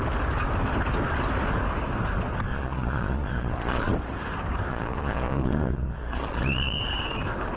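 Downhill mountain bike rattling over a rough trail at speed, with loud wind rush on the microphone. A short high squeal sounds about six and a half seconds in.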